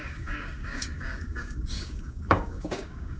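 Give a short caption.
Hands working through marinated turkey pieces and sliced onions in a large enamel basin: wet squelching and rustling of the meat.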